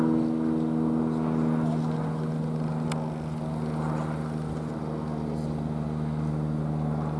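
A steady low mechanical hum, with the soft hiss of steam as LMS Ivatt Class 2MT 2-6-2 tank engine No 41312 creeps forward with its drain cocks open. A single sharp click comes about three seconds in.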